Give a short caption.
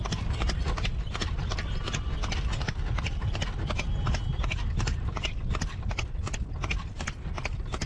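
Horse's hooves clip-clopping in a steady, even rhythm as it pulls a carriage, over a continuous low rumble.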